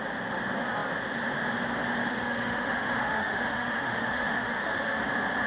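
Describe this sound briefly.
JR East 209 series 500 commuter train, heard from on board its motor car with GTO-VVVF traction equipment, running at a steady speed. An even rumble of wheels on rail and running gear, with faint steady tones and no rising or falling motor whine.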